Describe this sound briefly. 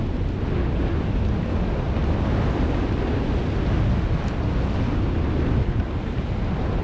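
Wind rushing over the microphone of a skier's camera during a run: a steady loud rumble that swells and eases a little, with no pauses.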